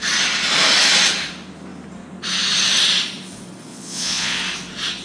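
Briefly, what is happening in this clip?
Helium hissing out of a helium cylinder's nozzle into a clear TPU balloon as the nozzle is pressed and released.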